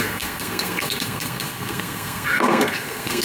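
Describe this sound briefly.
Hands working a warm, freshly cooked modelling-clay dough of PVA glue, flour and gypsum filler in a plastic bowl.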